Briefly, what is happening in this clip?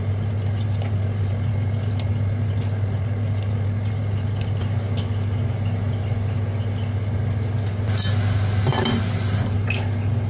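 Steady low hum of an induction cooktop heating a pot of water, with faint water sounds and a few small clinks.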